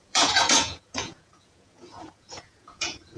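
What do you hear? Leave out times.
A perforated metal skimmer scraping and clinking against a metal kadhai and a steel plate as fried pakoras are lifted out of the oil and tipped onto the plate. It comes as a string of short, irregular clatters.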